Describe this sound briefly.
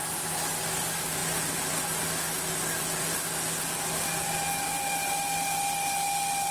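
Large log band saw at a camphor log, running steadily with a low hum under a loud hiss.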